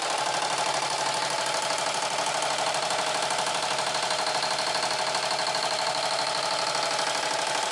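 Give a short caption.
Melco EMT10T ten-needle commercial embroidery machine stitching: a steady, rapid mechanical clatter of the needle striking over and over as the hoop moves.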